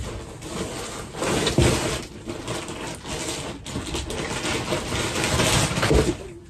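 Plastic clothing packaging rustling and crinkling as it is handled and dug through in a shipping box, with a sharper knock about six seconds in.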